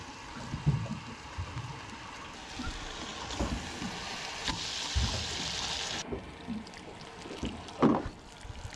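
Venison sausages sizzling in a pot, with scattered knocks of cookware being handled. The sizzle swells in the middle and cuts off abruptly about six seconds in, and a sharp knock comes about eight seconds in.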